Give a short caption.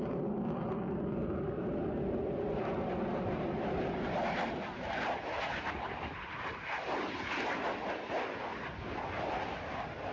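F-16V fighter's Pratt & Whitney F100 turbofan at high power, a loud continuous jet roar as the aircraft climbs.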